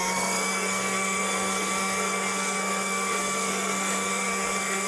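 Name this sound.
pulverizer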